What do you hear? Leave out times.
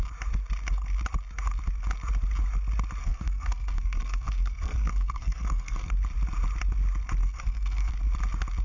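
Wind buffeting the microphone of a camera riding on a mountain bike: a loud, steady low rumble, with constant rattle and clatter from the bike and its tyres going over rough, stony dirt trail.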